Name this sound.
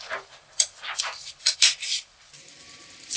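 bayonet parts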